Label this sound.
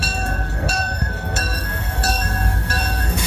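crossing bell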